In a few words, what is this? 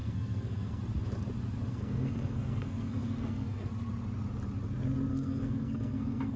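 SUV engine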